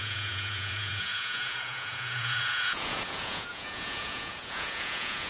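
PM-30 CNC milling machine cutting an aluminium block with a small end mill: the spindle runs with a low hum under a steady hiss from the nozzle blowing on the cut. About three seconds in, the footage switches to 12x time-lapse and the sound turns into a choppy, sped-up rush.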